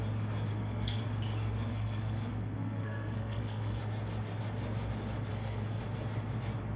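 Steel-wool scrubber rubbing and scratching against a chrome angle valve and tap in quick back-and-forth strokes, over a steady low hum.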